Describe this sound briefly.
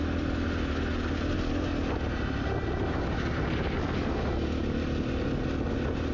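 Husqvarna 701 enduro motorcycle's single-cylinder engine running steadily under throttle on a loose gravel track, heard from the bike with wind buffeting the microphone.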